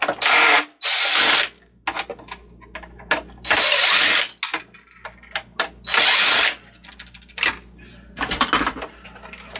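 Cordless DeWalt driver running in four short bursts of half a second to a second, then a weaker one near the end, backing out the screws that hold a small board in a plastic housing. Light clicks of plastic parts being handled come between the bursts.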